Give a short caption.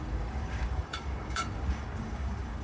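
Steady low outdoor rumble.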